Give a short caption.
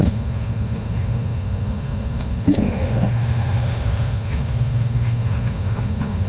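A steady, high-pitched insect drone made of two even tones.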